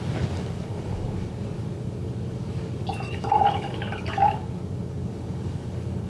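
Watercolour paintbrush sloshed in a water jar: a short bout of splashing and dripping about two and a half seconds in, with two sharper peaks, over a steady low background hum.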